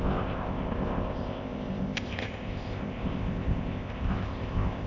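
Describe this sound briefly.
Steady rushing wind on the microphone mixed with road noise while riding a bicycle, heaviest in the low rumble.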